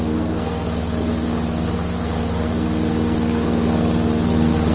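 A steady low droning hum made of several held low tones, growing slightly louder toward the end.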